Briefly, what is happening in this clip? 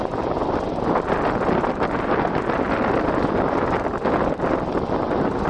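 Steady wind noise buffeting the microphone of a phone carried on a bicycle moving at about 37 km/h.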